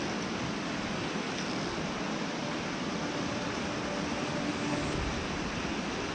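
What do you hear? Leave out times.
Steady rushing of shallow creek water running over a rocky riffle, with a low rumble underneath.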